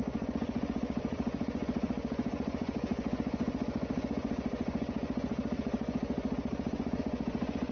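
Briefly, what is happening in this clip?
Suzuki DRZ400E single-cylinder four-stroke dirt bike with an FMF Powercore 4 exhaust, heard from the rider's helmet.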